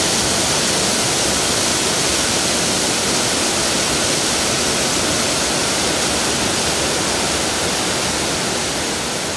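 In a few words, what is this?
waterfall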